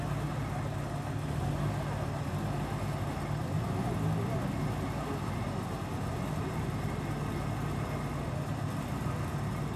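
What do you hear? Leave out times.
Car engines idling side by side at a street-race start.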